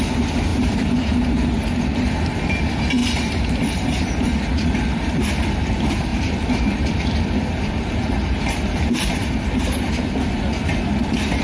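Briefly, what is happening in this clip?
Train rolling along the tracks with a steady low rumble, and a few sharp clanks of wheels and couplings scattered through it.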